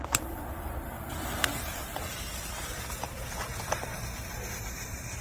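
Black Cat Neon Master Missile's fuse burning with a steady faint hiss and a few small crackles, setting in about half a second in.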